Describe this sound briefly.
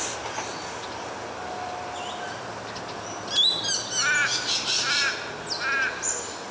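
Birds calling.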